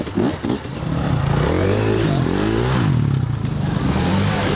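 Off-road dirt bike engines revving: quick throttle blips at first, then a rise and fall in pitch about two seconds in, settling into a steadier run near the end.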